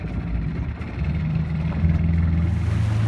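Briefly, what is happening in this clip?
Small motorboat under way.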